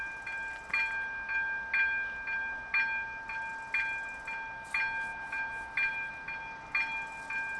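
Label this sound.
crossing bell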